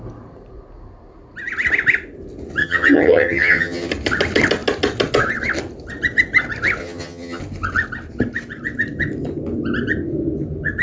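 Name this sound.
gosling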